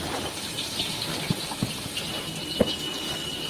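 Hot oil sizzling steadily in a kadhai as stuffed okra fries, with scattered pops and crackles, one sharper about three seconds in. A faint thin high whine runs through the second half.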